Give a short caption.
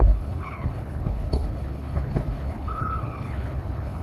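Kittens mewing faintly in short high calls, several times.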